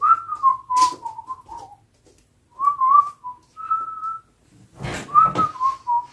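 A person whistling a wavering tune in a few short phrases, with soft thumps and rustling about five seconds in as he sits down on an upholstered couch.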